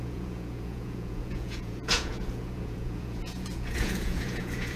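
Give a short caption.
A few knocks and scrapes of steel channel pieces being moved on a steel welding table.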